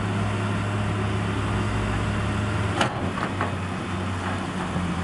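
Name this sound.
diesel engine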